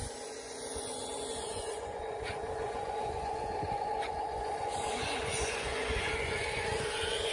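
Huina RC dump truck's small electric drive motor and gearbox whining steadily as the loaded truck drives through loose dirt, over an uneven low rumble.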